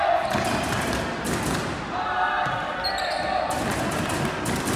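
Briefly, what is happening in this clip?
Indoor ultimate frisbee game: players' footfalls and thuds on a wooden sports-hall floor, with players' shouts repeating throughout, all echoing in the large hall.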